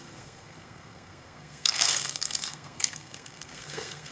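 Dry shelled pumpkin and watermelon seeds poured into a pan of thick jaggery syrup: a brief rattling pour about two seconds in, trailing off in a few smaller crackles.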